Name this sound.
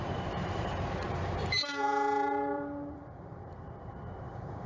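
diesel locomotive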